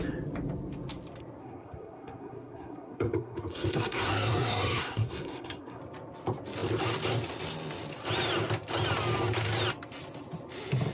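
Craftsman cordless drill/driver running in three short bursts as it backs out the deadbolt's mounting screws, the motor whine rising and falling in pitch.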